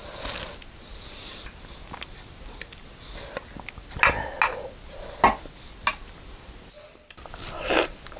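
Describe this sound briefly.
Close-miked eating: a person biting and chewing chicken curry and rice.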